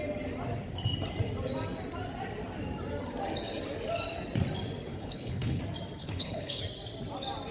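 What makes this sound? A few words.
scoreboard buzzer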